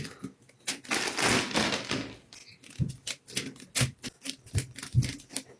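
Rubber bands stretched and let go one after another onto a watermelon's rind: a quick, uneven run of sharp snaps, with a longer, louder scratchy stretch about half a second in.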